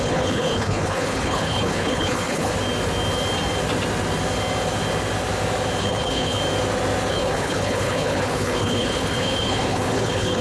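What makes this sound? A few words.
excavator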